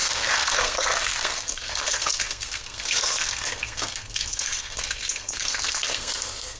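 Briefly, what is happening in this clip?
Hands kneading and rubbing peeled shrimp in salted ice water in a stainless steel bowl: continuous sloshing and splashing with clinks against the metal bowl.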